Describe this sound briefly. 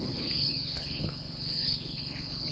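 Insects chirping in a high, evenly pulsing trill that runs on steadily, with a few brief extra chirps standing out a couple of times.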